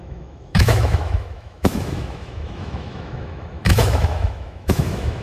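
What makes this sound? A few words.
fireworks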